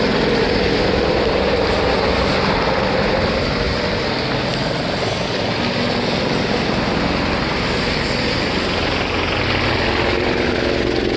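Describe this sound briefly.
Helicopter engine and rotor running with a rapid pulsing chop.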